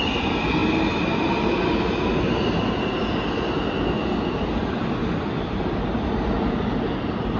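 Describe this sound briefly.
New York City subway J train pulling away.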